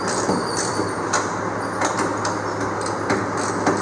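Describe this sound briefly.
Ratchet wrench clicking in quick runs while nuts are tightened on the jack plate's mounting bolts through a jon boat's transom.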